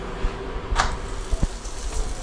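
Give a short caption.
Light kitchen handling sounds as rounds of dough are worked on a tray.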